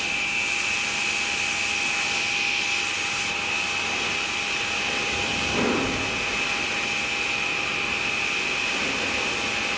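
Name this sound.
machine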